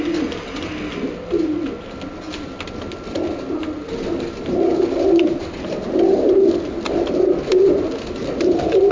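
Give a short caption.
Homing pigeons cooing over and over, low pulsing coos in repeated runs. Late on there is one sharp click.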